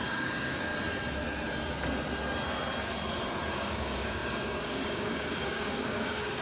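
Robot vacuum cleaner running: a steady whirring of its suction fan and brushes, with a faint steady whine in it.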